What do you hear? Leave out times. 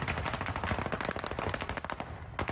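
Rapid automatic gunfire in two long bursts.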